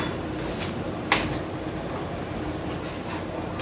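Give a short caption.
Putty knife scraping and spreading filler across a plastered wall. Scrapes come in short strokes, with a few sharp clicks of the blade.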